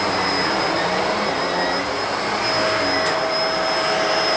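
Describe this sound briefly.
Bissell PowerLifter Swivel Pet upright vacuum cleaner running steadily as it is worked over a mattress. Its motor gives a constant high whine over a loud rush of air.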